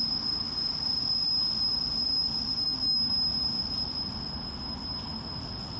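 Approaching diesel freight locomotive: a low steady engine rumble with a steady high-pitched whine over it.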